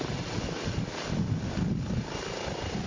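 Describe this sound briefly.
Emergency medical helicopter's rotor and turbine running at high power as it lifts off, a loud pulsing thrum that sets in abruptly.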